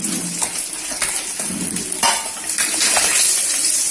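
Fish steaks sizzling in oil on a flat griddle pan, with a metal spatula scraping and clicking against the pan a few times; the sharpest click comes a little past halfway.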